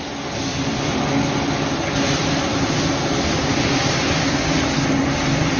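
A silicon washing machine running steadily, with a low motor hum under an even rushing noise.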